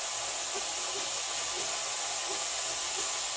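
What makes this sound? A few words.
pressure canner steam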